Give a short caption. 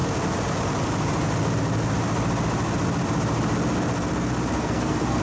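Piper Super Cub's engine, heard from inside the cockpit, running at low power on the final approach and through the rollout on a sand beach.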